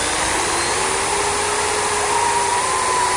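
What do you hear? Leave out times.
Electric drill running at a steady speed.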